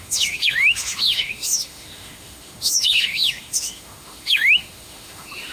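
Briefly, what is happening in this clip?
Birds chirping in repeated bursts of short, quick, high chirps.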